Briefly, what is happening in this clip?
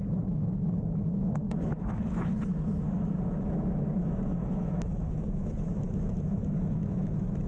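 Loud, steady wind buffeting on a bike-mounted camera's microphone as a gravel bike is ridden hard, mixed with the rush of the tyres over asphalt and dirt. A few brief clicks come through.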